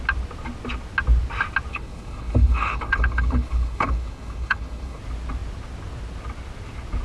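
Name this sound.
fishing tackle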